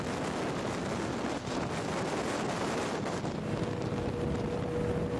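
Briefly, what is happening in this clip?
Wind and road noise of cars driving at highway speed.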